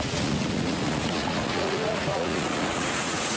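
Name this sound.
sledding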